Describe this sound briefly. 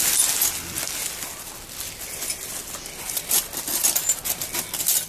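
Shards of a clock case's shattered glass pane clinking as they are picked over, amid plastic and bubble-wrap packing rustling.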